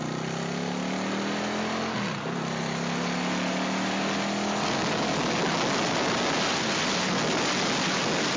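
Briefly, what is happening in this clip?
Motorcycle engine pulling a sidecar rig, accelerating through the gears.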